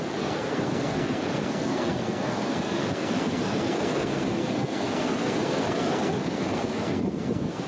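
Ocean surf washing steadily onto the shore, mixed with wind blowing on the microphone.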